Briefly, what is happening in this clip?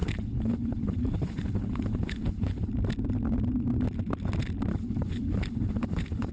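Loud, continuous low rumble with many sharp knocks and rattles: ride noise picked up by a camera on a vehicle travelling fast along a bumpy dirt forest trail.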